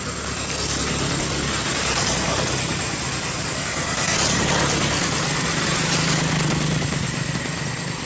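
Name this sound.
vehicle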